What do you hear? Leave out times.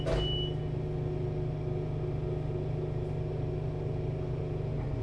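Solaris Urbino 18 IV articulated bus's DAF diesel engine idling steadily.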